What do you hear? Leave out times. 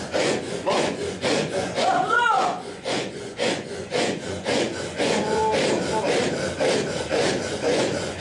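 A circle of men chanting Sufi dhikr together as a rhythmic, rasping breath from the chest (the 'imara' of a hadra), a steady sawing-like pulse.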